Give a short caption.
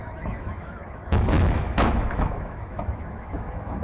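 Large aerial firework shells bursting overhead in a salute. More than a dozen loud bangs come at irregular intervals, several close together, over a continuous low rumble.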